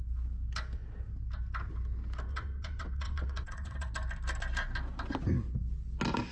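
Ratchet wrench clicking in short irregular runs as a spark plug is unscrewed from the engine, over a low steady hum, with a louder clatter near the end as the plug comes out.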